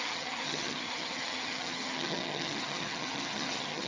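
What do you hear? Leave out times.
Steady outdoor hiss with a faint steady hum underneath.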